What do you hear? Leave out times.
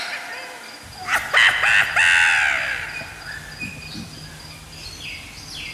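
Crow cawing.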